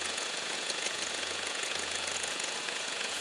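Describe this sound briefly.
Electric hand mixer running steadily, its twin beaters whisking a yogurt mixture in a glass bowl.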